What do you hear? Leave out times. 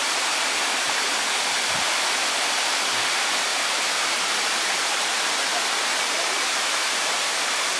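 Water rushing down a tiered waterfall's cascades.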